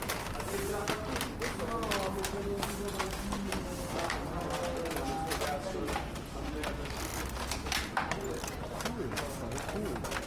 Roma, IT, Testaccio - Climbing the Big Bambú structure
Climbing the Big Bambú structure by Doug + Mike Starn @ MACRO Testaccio - TASCAM DR-2d, internal mics
Roma, Italy, 20 November